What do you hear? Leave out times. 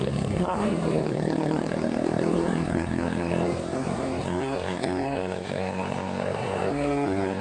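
Road traffic heard from a moving bicycle.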